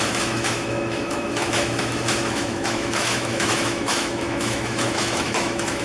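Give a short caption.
Home-built CNC plasma table's gantry drive motors moving the torch head over the steel plate in a dry run, the plasma not firing: a steady hum under rapid, irregular clicking and ticking.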